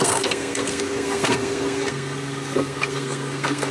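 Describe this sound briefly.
Komatsu 200 excavator's diesel engine running steadily, with irregular metallic clanks and knocks over it.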